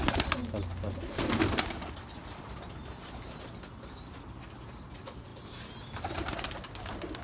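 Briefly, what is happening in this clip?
Domestic pigeons cooing in a loft.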